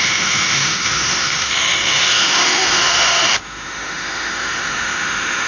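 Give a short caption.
Geared electric motors of a home-made 1:32 scale RC Komatsu PC450 excavator running as the arm and bucket dig and dump soil, a mechanical whine that rises and falls in pitch as the motors speed up and slow down.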